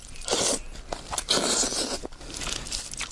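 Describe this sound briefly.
Close-miked eating.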